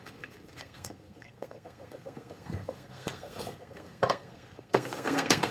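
Paper sheets rustling and being handled at a table, with faint scattered light knocks, a sharp click about three and a half seconds in and a louder rustle of paper near the end.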